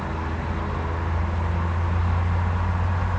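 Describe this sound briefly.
Road traffic at an intersection: vehicle engines running under a steady low rumble.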